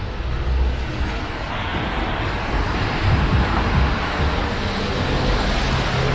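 Street traffic: a motor vehicle passes close by, its noise swelling through the middle and easing off at the end.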